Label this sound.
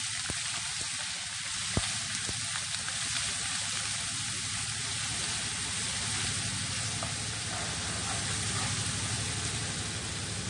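frying food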